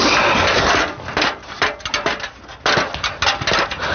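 A small tree's branches rustling and knocking as it is handled: a noisy rustle in the first second, then a string of sharp clicks and knocks.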